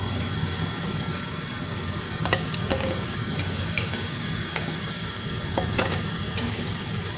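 Peeled garlic cloves dropped by hand into a clear plastic blender cup, each landing with a light click, several at irregular moments. A faint steady hum lies underneath.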